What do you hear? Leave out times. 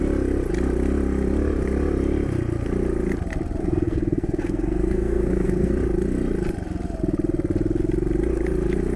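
Dual-sport motorcycle engine running steadily while riding along a dirt track.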